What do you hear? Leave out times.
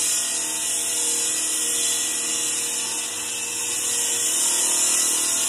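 Electric wet masonry saw cutting an 8-inch concrete block, its water-fed blade running at full speed.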